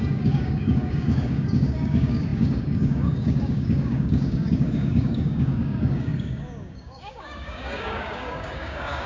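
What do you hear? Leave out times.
Basketball game in a reverberant gym: the ball bouncing on the wooden court, sneakers squeaking, and players and spectators calling out.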